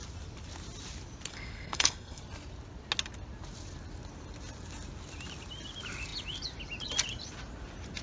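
A few sharp snaps and knocks of twigs and sticks being pulled from a driftwood and debris pile, the loudest about two seconds in. A bird chirps faintly between about six and seven seconds in.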